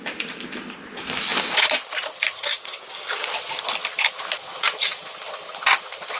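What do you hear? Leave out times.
Eating steamed red king crab: irregular sharp clicks, taps and crackles of crab shell and metal chopsticks against shell and plates.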